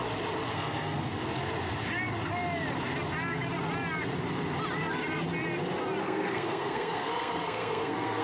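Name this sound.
race car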